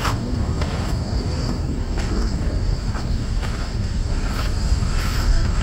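Insects chirping in a steady, rapid pulsed trill, with a thinner steady high note above it. Faint footsteps sound roughly once a second under a low outdoor rumble.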